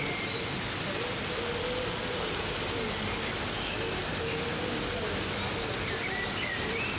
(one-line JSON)
{"title": "Kruidtuin van Leuven, Kapucijnenvoer, Leuven, Belgique - Blackbirds", "date": "2022-06-06 18:24:00", "description": "Tech Note : Ambeo Smart Headset binaural → iPhone, listen with headphones.", "latitude": "50.88", "longitude": "4.69", "altitude": "28", "timezone": "Europe/Brussels"}